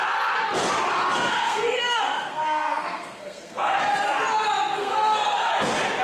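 Wrestlers hitting the canvas of a wrestling ring: a few sharp thuds and slams, mixed with shouting voices, including one long drawn-out yell in the second half.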